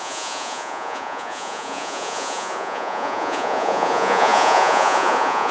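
Broom bristles sweeping across paving slabs, a scratchy hiss in repeated strokes. A passing vehicle swells over it, loudest about three and a half to four and a half seconds in.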